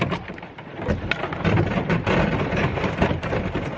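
Thin skim ice on a lake cracking and shattering against a canoe as it is paddled through. The ice gives a dense, continuous run of crackles, snaps and clinks.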